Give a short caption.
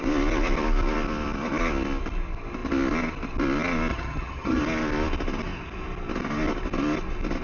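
Two-stroke dirt bike engine under way, its revs rising and falling again and again as the throttle is worked on a climbing trail, with a steady low rumble of wind on the microphone.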